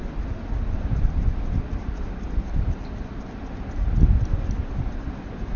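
Water poured from a steel bowl into a pan of tomatoes and ground mustard paste cooking in oil, with faint rapid crackling throughout and a low rumble that swells about four seconds in.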